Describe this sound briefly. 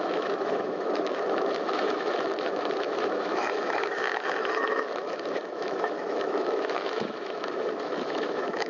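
Bicycle riding along a tarmac cycle path: steady rolling noise from the tyres and the ride, with an occasional small click or rattle.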